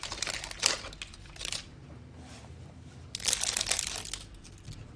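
A disposable syringe's paper-and-plastic wrapper crinkling and tearing open, in crackly bursts about half a second in and again, louder, about three and a half seconds in.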